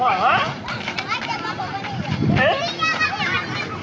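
Children's high voices shouting and calling out at play, with sharp rising calls.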